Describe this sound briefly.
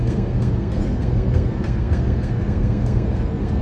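Hunter Stratford 52-inch ceiling fan running on high.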